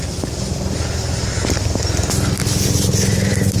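A low engine hum with a fast, even pulse, growing steadily louder, with a few faint clicks over it.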